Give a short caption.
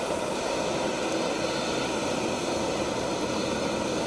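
Boeing 747-8 freighter's four GEnx turbofan engines, close by, with a steady whine of several high tones over a broad rush.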